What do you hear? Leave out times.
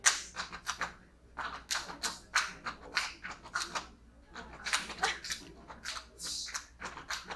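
Hand claps in quick, irregular clusters of sharp claps, as in a body-percussion routine.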